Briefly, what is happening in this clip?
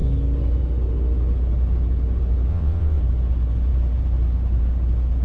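MAN TGX 470 truck's six-cylinder diesel engine and road noise heard from the cab while driving, a steady low drone.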